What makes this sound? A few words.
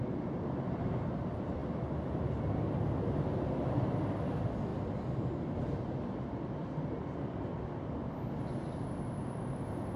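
traffic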